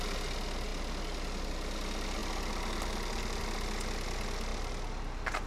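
Semi-truck diesel engine idling steadily, with one brief sharp sound near the end.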